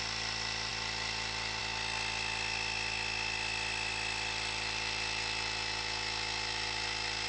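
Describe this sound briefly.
Parkside PAK 20-Li B2 cordless compressor inflating a bicycle tyre through its hose: a faint click.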